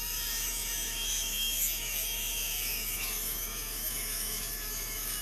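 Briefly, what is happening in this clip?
Cheap USB-rechargeable mini rotary electric shaver running against face stubble: a steady buzz that shifts slightly in pitch a few times. It hardly shaves at all.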